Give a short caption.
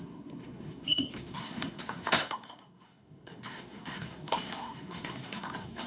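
Puppy's claws clicking and skittering on a vinyl tile floor in quick irregular taps as it scrambles after a plastic pudding cup.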